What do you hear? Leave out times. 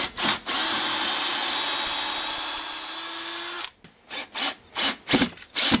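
Cordless drill driving screws to fasten a door jamb shield plate to the door frame.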